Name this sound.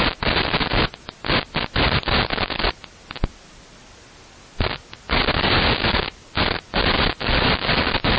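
static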